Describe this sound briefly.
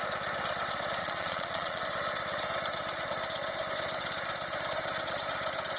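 Motor Sich walk-behind tractor's engine running steadily as the tractor pulls a potato digger through the soil.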